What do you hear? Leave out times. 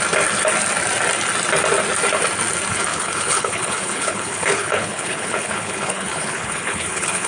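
Mustard and poppy seed paste frying in hot mustard oil in a nonstick kadai, a steady sizzle as it is stirred and spread with a silicone spatula.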